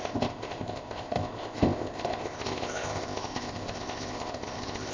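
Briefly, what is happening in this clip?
Electric hand mixer running, its beaters whipping cream cheese and sugar in a glass bowl until fluffy.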